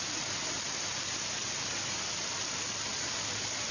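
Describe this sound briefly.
Heavy rain falling steadily, a loud, even hiss.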